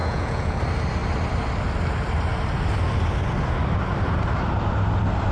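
John Deere 700K crawler dozer's diesel engine idling steadily, a low even rumble.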